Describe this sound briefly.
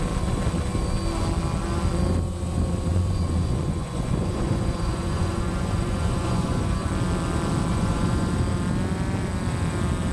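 Quadcopter's electric motors and propellers whining close to the on-board camera. The many-toned whine shifts up and down in pitch as the throttle changes, over a steady high whistle.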